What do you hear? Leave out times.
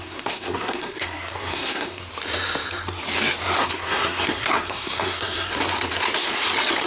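Hands working a cardboard figure box open and sliding a clear plastic blister pack out of it: irregular rustling, scraping and crinkling of cardboard and plastic.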